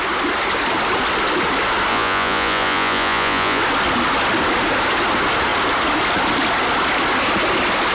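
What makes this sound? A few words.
water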